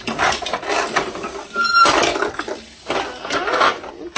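Small toy cars being handled on a tabletop: clicking, scraping and rattling as they are pushed and set down, with a sharp knock near the end.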